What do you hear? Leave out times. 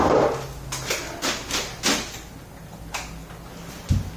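A few short knocks and clicks of tools being handled.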